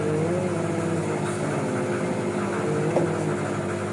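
Fishing boat's engine running with a steady, even hum, a faint tick about three seconds in.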